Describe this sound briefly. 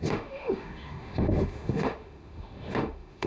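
Close-up eating of raw guava: about seven sharp, irregular crunches of biting and chewing the crisp fruit, with softer mouth noises in between.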